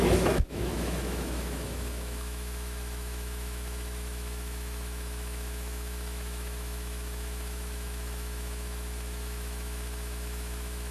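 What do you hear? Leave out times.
Steady electrical mains hum with a stack of even overtones from the chamber's audio feed, with no one at the microphone.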